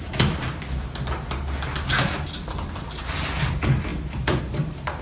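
Light clicks, knocks and brief rustles from hands fastening a fabric carry bag onto a small wheeled trolley cart, at irregular intervals over a faint low steady hum.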